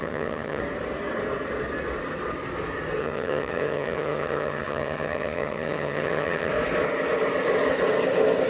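O gauge model freight train behind a Lionel Pennsylvania L1 Mikado steam locomotive, rolling steadily on three-rail track with a continuous wheel rumble. The sound grows louder near the end as the locomotive passes close by.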